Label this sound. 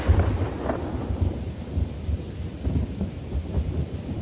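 thunder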